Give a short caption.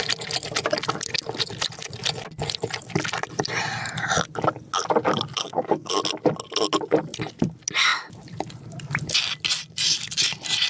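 Close-miked eating sounds: noodles in spicy sauce being slurped and chewed, with wet smacking and sucking noises throughout.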